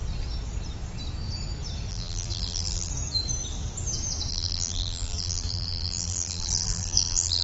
Soundscapes > Nature
A recording from a recent visit to Macclesfield Forest. Morning time.
ambience, birds, field-recording, forest, nature